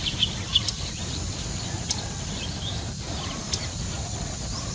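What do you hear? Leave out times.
Outdoor birdsong ambience: small birds give short sharp calls throughout over a steady high-pitched drone and a low rumble.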